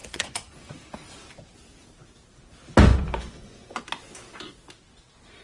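A door bumps shut with a single thud about two and a half seconds in, among faint scattered clicks and rustles of handling.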